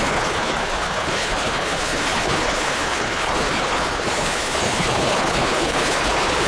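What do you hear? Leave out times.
Ocean waves breaking and washing on the shore: a steady surf wash that slowly swells and eases.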